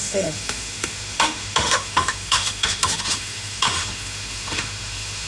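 Metal spatula scraping and knocking against a wok while glass noodles, pork belly and bamboo shoots are stir-fried, with a low sizzle underneath. The strokes come irregularly, about every half second, with a longer gap near the end.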